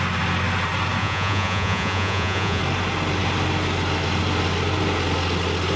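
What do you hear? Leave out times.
Sonalika tractor's diesel engine running steadily while it drives a rotary tiller through the soil.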